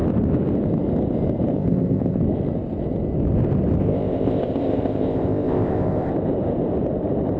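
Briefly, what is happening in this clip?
Loud wind rushing and buffeting over the camera microphone of a paraglider pilot in flight, a rough, gusting rumble with no engine.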